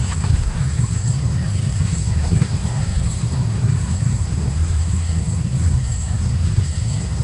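Steady outdoor background: a low rumble, with a thin, high-pitched insect drone that comes and goes over it and a few faint clicks.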